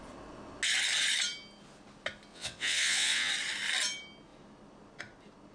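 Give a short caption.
Glazed ceramic cups handled against each other or a hard surface: two scraping rubs.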